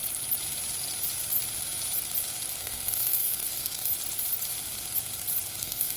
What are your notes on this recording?
sound of roasted beetroots taken out of the oven